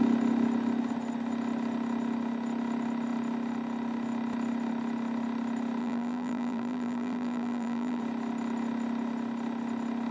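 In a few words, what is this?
electrical hum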